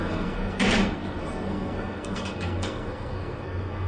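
Stainless steel lift doors shut with a single thud about a second in, over the steady low hum of an Otis 2000 hydraulic lift's pump motor as the car sets off upward. A few faint clicks follow in the second half.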